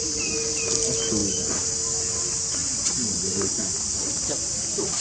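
Steady, high-pitched drone of a chorus of insects, with a few faint held tones lower down.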